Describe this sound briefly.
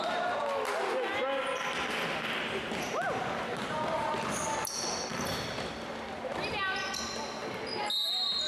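Basketball game in a gymnasium: a ball bouncing on the hardwood court amid players' and spectators' shouting voices, with the hall's echo.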